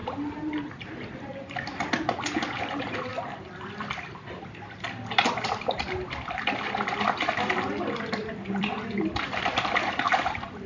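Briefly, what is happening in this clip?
A swarm of catfish thrashing and splashing at the water's surface as they feed on a chunk of grilled chicken held in the water, the churning coming in repeated surges with sharp slaps.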